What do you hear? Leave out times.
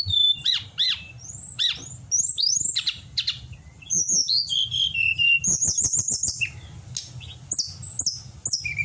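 Caged hill blue flycatcher (tledekan gunung) singing continuously: rapid, varied high whistled phrases that rise and fall, separated by short pauses.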